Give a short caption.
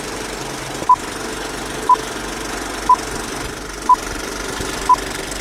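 Old-film countdown-leader effect.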